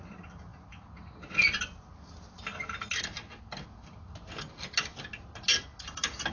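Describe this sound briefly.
Scattered light metallic clicks and scrapes as a coil return spring is worked onto drum-in-hat parking brake shoes with a pointed steel scriber.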